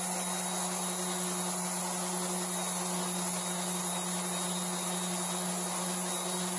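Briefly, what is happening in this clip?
Craftsman random orbital sander with 60-grit paper sanding the face of a hardwood cutting board to take out knife cuts.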